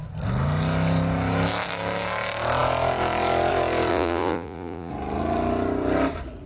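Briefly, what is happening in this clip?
Formula Offroad buggy's engine revving hard, its pitch climbing and falling over and over as the throttle is worked on the climb. The sound breaks off abruptly several times and starts again.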